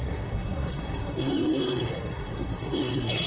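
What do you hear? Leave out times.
Road traffic: a steady low rumble of engines.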